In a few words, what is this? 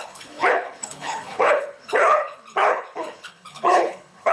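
dog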